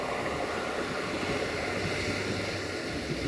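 A Romanian 060-DA (LDE2100) diesel-electric locomotive approaching from a distance, its Sulzer diesel engine running as a steady low rumble under a noisy hiss.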